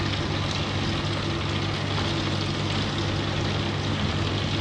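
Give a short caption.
Frying oil sizzling steadily in a pan as it heats with half a lemon and salt in it, over a steady low hum. The oil is not yet hot enough for frying potatoes.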